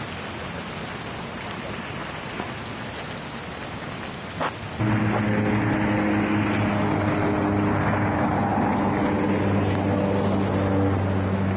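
Rain falling as a steady hiss; a sharp knock just after four and a half seconds in, then the rain grows louder and a steady low engine hum joins it.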